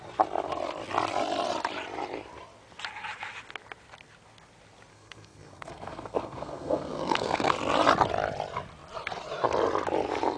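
Wolves growling during rough play-fighting, in two long rough bouts: one starting about half a second in and lasting about two seconds, the other starting around six seconds in and running on for several seconds.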